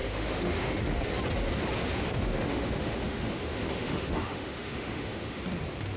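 Heavy ocean surf breaking and churning against rocks and a pier, with wind buffeting the microphone in low rumbles.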